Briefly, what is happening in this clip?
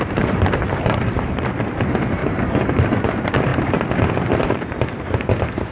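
Fireworks display: a dense, continuous barrage of aerial shells bursting and crackling, with a few sharper bangs standing out above it.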